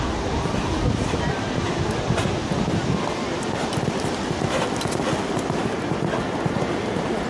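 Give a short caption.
Hoofbeats of a Haflinger stallion cantering over a sand arena, a run of irregular dull thuds.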